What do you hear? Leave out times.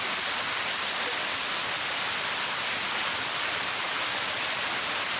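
Steady rush of water cascading down a fountain wall, with faint voices of people nearby.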